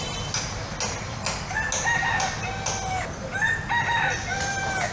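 A rooster crowing twice in the middle, each crow a drawn-out call with long held notes, over a regular ticking about twice a second.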